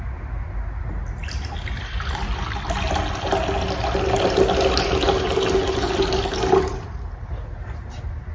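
Water poured from a glass pitcher into a baptismal font, splashing into the basin for about five seconds, starting about one and a half seconds in and stopping near the end.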